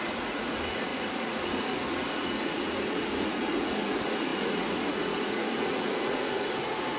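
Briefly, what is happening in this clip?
Roborock S5 Max robot vacuum running steadily, a constant suction hiss with a faint steady whine.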